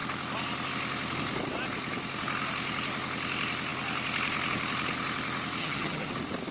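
Enstrom helicopter running on the ground with the pilot at the controls: a steady engine and rotor drone topped by a high whine that wavers regularly up and down.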